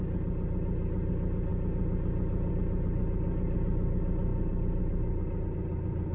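Branson 5520CH tractor's diesel engine running steadily at idle, heard from inside the closed cab.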